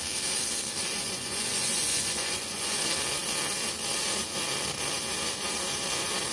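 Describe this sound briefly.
Hzxvogen MIG-250 welder's arc running a MIG bead, filling in over a tack weld.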